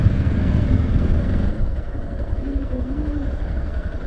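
Motorcycle engine running at low speed as the bike rolls in, easing off toward idle in the second half.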